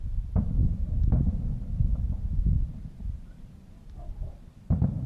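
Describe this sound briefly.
Aerial firework shells bursting at a distance: several sharp booms.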